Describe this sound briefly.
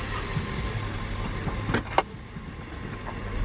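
Steady low rumble of a stationary car heard from inside the cabin.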